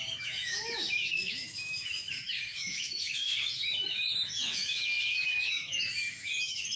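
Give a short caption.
Many caged songbirds singing at once in a bird-singing contest, a dense, continuous tangle of overlapping high chirps, whistles and trills.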